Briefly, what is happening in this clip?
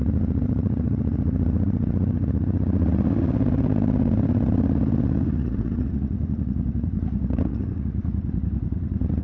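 Triumph Scrambler 1200 XC's 1200 cc parallel-twin engine running at low revs as the motorcycle rolls through an underground car park.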